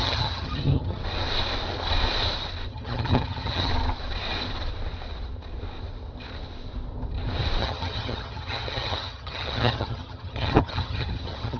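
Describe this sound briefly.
Skis scraping over hard, wind-packed snow in repeated surges as the skier turns down a steep slope, under heavy wind buffeting on the microphone of a helmet- or chest-mounted camera.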